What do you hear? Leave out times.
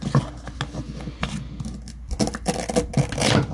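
Knife cutting an apple into pieces.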